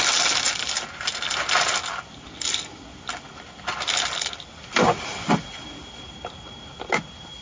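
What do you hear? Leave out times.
Coffee beans clicking and rattling as they are loaded into a small electric coffee grinder.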